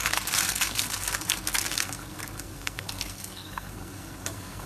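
Chicken broth with mee sua noodles boiling hard in a small non-stick pan, giving a dense crackling bubble, louder for the first two seconds or so. Tongs stir the noodles in the pan.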